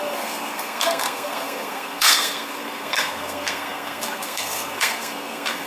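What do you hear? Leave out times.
Sharp plastic clicks and knocks, about a dozen at irregular intervals.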